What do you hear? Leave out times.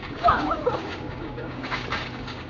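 A trampoline being jumped on by several people: irregular thumps of the mat, with voices mixed in.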